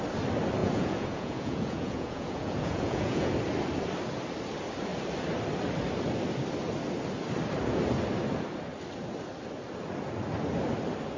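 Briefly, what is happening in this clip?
Ocean surf: waves breaking and washing in.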